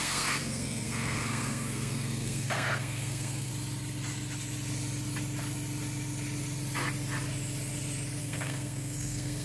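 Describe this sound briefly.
Truck-mounted upholstery cleaning unit running with a steady low hum through the hose, while the hand wand sprays and vacuums water out of microfiber fabric.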